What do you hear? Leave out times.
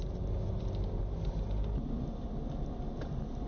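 Car being driven, its engine and tyre noise a steady low rumble heard from inside the cabin, with a couple of light clicks.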